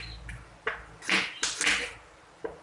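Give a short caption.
Cleaver chopping peeled garlic cloves on a plastic cutting board: about a dozen irregular knocks of the blade on the board.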